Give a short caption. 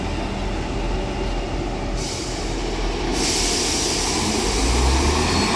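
South Western Railway Class 159 diesel multiple unit running slowly alongside the platform.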